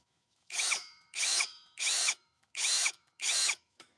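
WORX cordless drill with a socket, pulsed in five short bursts of about half a second each to drive a bolt through Unistrut channel. The motor's whine rises as each burst starts and drops as it stops.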